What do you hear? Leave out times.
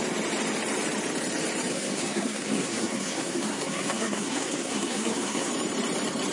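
Boat engine running steadily under a constant rushing noise.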